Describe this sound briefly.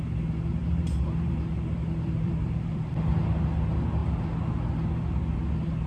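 Steady low hum of room background noise.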